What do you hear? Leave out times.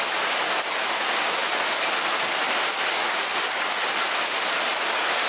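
Heavy hail falling steadily onto the grass, a dense, even hiss of countless small ice impacts that keeps up without a break.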